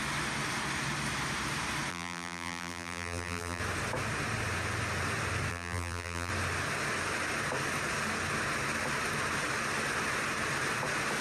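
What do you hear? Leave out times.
Steady rain falling.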